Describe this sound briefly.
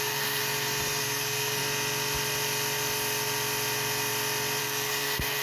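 Pressure washer running steadily: its motor hums while the water jet hisses against a concrete wall, stripping off green moss.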